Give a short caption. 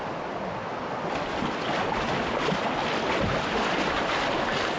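River water rushing and splashing around a canoe, with wind buffeting the microphone.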